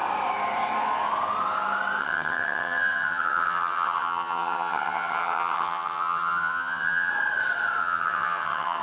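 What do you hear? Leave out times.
Emergency vehicle siren in a slow wail.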